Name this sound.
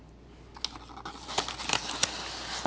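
paper bag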